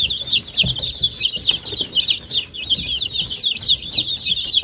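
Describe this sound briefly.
A flock of young chicks peeping all at once, a dense, unbroken chatter of short, high, falling cheeps, excited by a treat of cottage cheese they are pecking at. A few dull thumps sound underneath.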